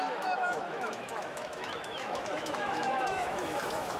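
Men's voices shouting and calling across an open football stadium, several overlapping, over general crowd noise.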